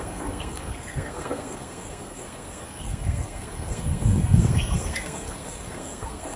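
Insects, crickets or similar, calling steadily: a high continuous trill with a regular pulsing chirp, a few times a second. A louder low rumble comes in for a couple of seconds around the middle.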